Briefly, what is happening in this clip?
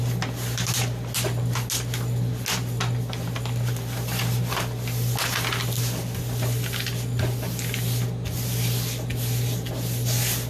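Hands pressing flat and handling a diamond painting canvas and its plastic cover sheet: paper and plastic crinkling and rustling.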